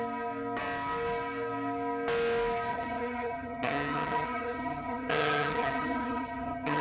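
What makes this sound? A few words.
church bell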